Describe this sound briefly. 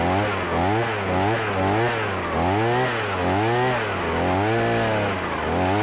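Handheld Oshima earth auger's two-stroke engine drilling into soil.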